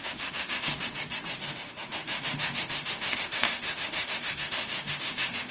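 Sandpaper rubbed back and forth on balsa wood in quick, even strokes, about five a second, lightly sanding the tail ends of a model glider's balsa fuselage to give more surface area for gluing.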